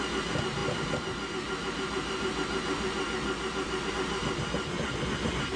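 1984 Mazda RX-7's freshly rebuilt 12A two-rotor rotary engine running steadily on the choke, just after starting, heard from inside the cabin.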